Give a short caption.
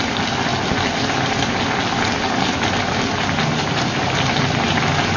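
Pot of pinakbet vegetable stew simmering on the stove.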